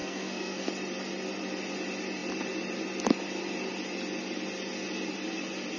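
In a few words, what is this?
hum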